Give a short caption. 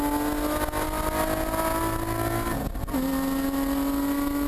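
Nissan Z car's V6 engine, heard from inside the stripped race cabin, driven hard on track.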